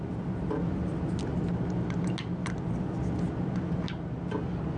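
Small plastic clicks and taps as a cord's connector is handled and pushed onto the pins of a drain valve's solenoid, with a louder click near the end as it seats. A steady low hum runs beneath.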